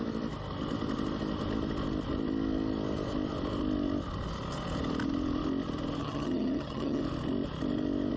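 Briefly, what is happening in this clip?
KTM 300 two-stroke dirt bike engine running at trail speed, its pitch rising and falling again and again as the throttle is opened and rolled off, over a steady rush of wind and tyre noise.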